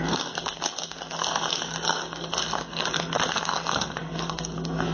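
A bag of kettle chips crinkling and crackling as it is handled, in a run of irregular crackles that thins out near the end.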